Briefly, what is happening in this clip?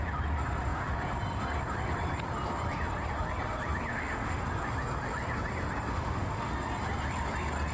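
Funfair din.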